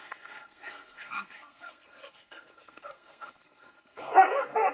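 Dog giving a quick run of high, wavering whines and yelps about four seconds in, straining on its leash in excitement. Before that, only faint scuffing of walking.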